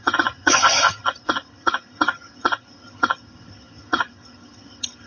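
Spin-the-wheel app on a phone ticking as its wheel spins down: the ticks start quick and spread further and further apart until the last one about four seconds in. A brief faint high blip sounds near the end.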